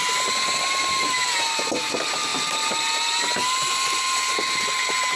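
Electric fishing reel's motor whining steadily as it winds in line, its pitch wavering slightly, with scattered light clicks.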